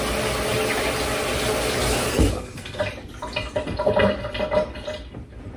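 Kitchen tap running steadily, shut off about two and a half seconds in with a knock, followed by a few light clinks and knocks of things being handled.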